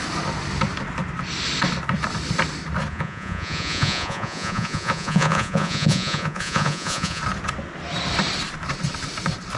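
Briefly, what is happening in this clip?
Irregular knocks, clicks and rustling of things being handled.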